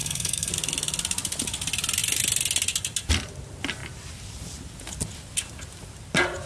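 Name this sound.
bicycle freehub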